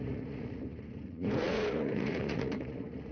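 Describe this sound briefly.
2012 Ford Mustang GT's 5.0 L V8 through Borla long-tube headers, an off-road X-pipe, an ATAK axle-back and a deleted resonator.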